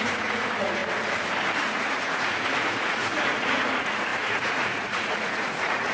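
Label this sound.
applause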